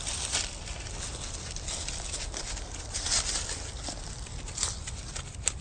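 Soil and grass being dug and scraped by hand with a small trowel, a series of short irregular rustles and crunches with a sharp click about five and a half seconds in.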